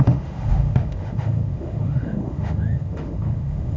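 Rustling and handling noise with two soft knocks in the first second, then a few faint, short high squeaks: newborn kittens mewing.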